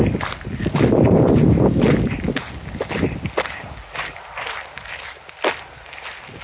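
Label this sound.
footsteps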